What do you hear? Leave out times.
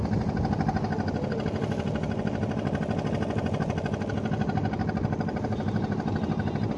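A boat's engine running steadily, a constant low drone with a rapid even pulse that does not change.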